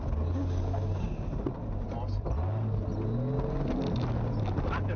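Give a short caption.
Turbocharged Nissan GQ Patrol's TB42 straight-six engine working under load at low speed.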